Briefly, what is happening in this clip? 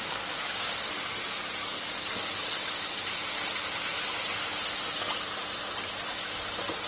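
Battered chicken pieces deep-frying in hot oil in an electric deep fryer.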